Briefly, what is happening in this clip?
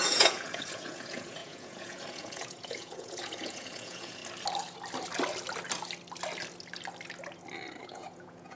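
A series of light clinks, some with a brief ring.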